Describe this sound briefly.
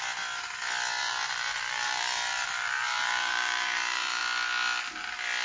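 Electric hair clipper buzzing steadily as it cuts a boy's hair.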